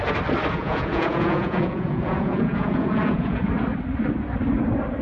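Jet roar of a US Air Force Thunderbirds F-16 fighter flying overhead, loud and steady, growing duller toward the end as the high end drops away.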